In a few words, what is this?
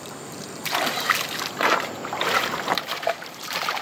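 water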